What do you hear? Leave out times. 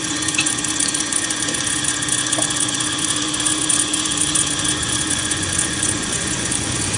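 Motor-driven mechanism of a kinetic metal sculpture running: a steady whir with a thin high whine, and a few light clicks.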